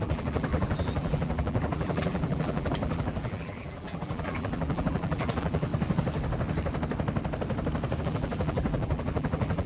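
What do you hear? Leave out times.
A steady motor hum, a low buzz that holds the same pitch throughout.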